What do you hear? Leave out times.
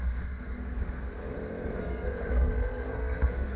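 Dirt bike engine running at trail speed, its pitch rising and falling with the throttle, over heavy wind rumble on a helmet-mounted camera.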